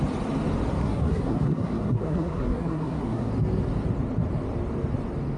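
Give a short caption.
Road traffic: a steady wash of vehicle noise with a constant low engine hum.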